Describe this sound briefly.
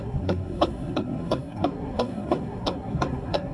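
Truck driving, heard from the cab: a steady low engine and road rumble.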